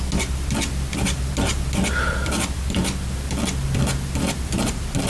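Fine paintbrush laying black ink on drawing paper: a run of faint, short strokes several times a second, close up.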